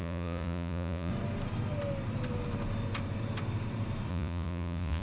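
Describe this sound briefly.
Case IH tractor engine running steadily under load while pulling a disk harrow.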